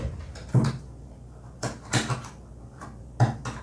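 A few short, sharp metallic clicks and taps of fingers working at the ring pull of a metal food tin, which will not lift.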